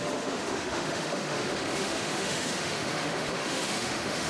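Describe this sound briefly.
A Canadian Pacific freight train's autoracks and covered grain hoppers roll past, with a steady rumble and clatter of steel wheels on the rails. Faint high wheel squeal comes through now and then.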